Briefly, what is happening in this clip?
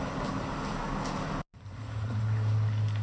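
A cat pawing and nosing dry treats out of the green plastic cups of a puzzle feeder: scattered clicks, rattles and scrapes of kibble and plastic over a low hum.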